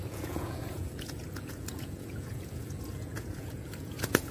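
Close handling noise with small scattered clicks as the hook of a soft frog lure is worked free from a caught snakehead's mouth, over a low rumble, with one sharp click near the end.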